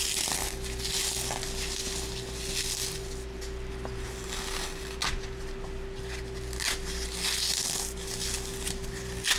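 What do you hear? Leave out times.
Gloved fingers crushing a brick of Sahara dry floral foam soaked with baking soda and glitter: irregular crunches and crumbling, with a few sharp cracks. A steady hum runs underneath.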